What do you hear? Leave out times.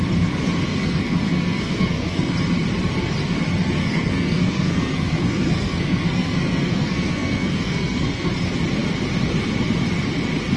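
Steady engine and airflow noise inside a jet airliner's cabin during the climb after take-off: a low rumble with faint steady whines above it.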